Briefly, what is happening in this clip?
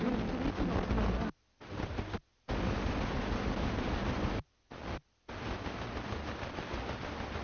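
FM radio tuner output of hiss and static from weak, distant stations.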